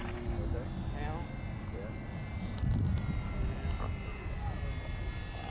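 Wind buffeting the microphone, with a stronger gust about three seconds in, over a faint steady whine from the E-Flite Apprentice RC plane's electric motor and propeller flying overhead.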